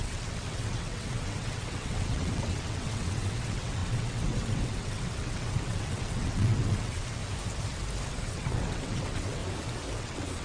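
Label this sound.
rain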